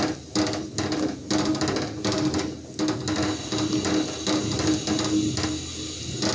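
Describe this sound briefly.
Wooden spatula scraping and knocking against the sides and bottom of a large metal pot as thick, reduced milk is stirred continuously for khoya.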